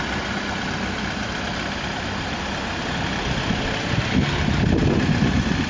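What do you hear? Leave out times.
Road traffic: cars pulling away and driving over the level crossing after the barriers lift, engines and tyres running.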